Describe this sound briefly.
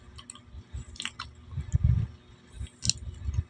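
A person chewing a mouthful of banana close to the microphone: irregular soft low thuds with a scattering of short, sharp mouth clicks.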